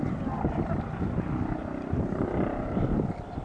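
Bölkow Bo 105 helicopter in flight at a distance, its rotor and twin turbine engines heard as a continuous, uneven low sound.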